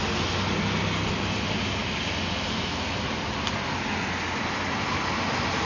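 Steady low rumble of road traffic, with a single faint click about three and a half seconds in.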